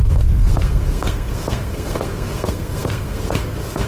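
Footsteps, hard shoe heels clicking on stone at a steady brisk pace of a little over two steps a second. A low rumble fades out over the first second or so.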